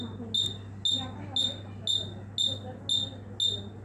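Warning buzzer of a 5 kV high-voltage breakdown tester beeping about twice a second in short, high-pitched beeps while test voltage is applied during a timed insulation test. It signals that high voltage is on at the test leads; the beeping stops when the timed test ends.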